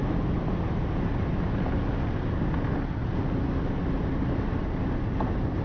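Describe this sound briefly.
2012 Hyundai Genesis R-Spec's E85-tuned 5.0-litre V8 heard from inside the cabin at highway speed.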